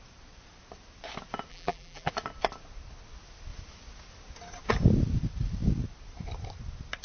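Chef's knife chopping a small piece of root on a wooden cutting board, about seven quick cuts in a row. About five seconds in, a sharp knock followed by low thumping and rumbling, the loudest part, from things being handled on the wooden table.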